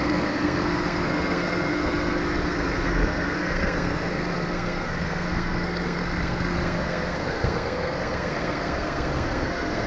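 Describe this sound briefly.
Hyundai YF Sonata inline-four engine idling steadily under the open hood.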